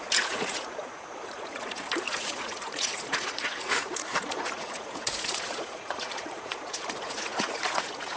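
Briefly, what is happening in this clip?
Shallow creek water trickling over a gravel bed, broken by many short splashes and clicks of stones as a child throws rocks and wades in.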